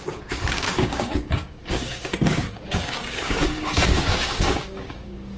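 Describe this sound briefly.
Cardboard box and plastic wrapping being handled.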